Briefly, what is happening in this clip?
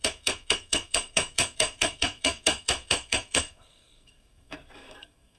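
Small brass and iron parts of an antique postage scale handled and worked apart by hand: irregular metallic clinks, clicks and rattles.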